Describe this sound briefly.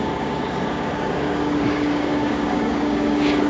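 Peterbilt 389 dump truck's diesel engine running steadily.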